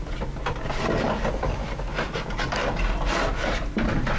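Cardboard retail box being opened and a clear plastic clamshell slid out of it: irregular rubbing and scraping of plastic against cardboard, with several louder scrapes.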